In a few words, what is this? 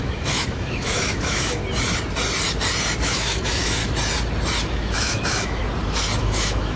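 spray paint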